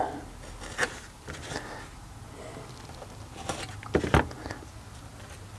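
A knife trimming a small piece of leather around a punched hole: a few faint, sharp clicks of cutting and handling, with a louder pair of knocks about three and a half seconds in.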